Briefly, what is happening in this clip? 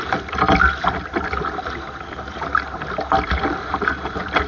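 Seabird Discovery sea kayak being paddled on the sea: water splashing and sloshing around the paddle and hull, with irregular sharp knocks and splashes over a steady faint hum.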